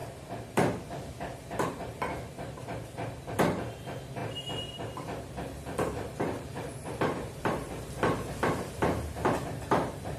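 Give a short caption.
A meat cleaver chopping raw chicken on a wooden log chopping block.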